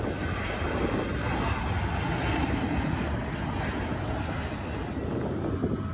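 Steady rumble of jet airliner engines, mixed with wind buffeting the microphone.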